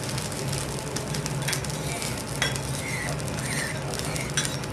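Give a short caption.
A thick Miyazaki A5 wagyu steak sizzling as it sears on a hot teppanyaki griddle, with a steady frying hiss and many small crackles from the rendering fat over a low steady hum.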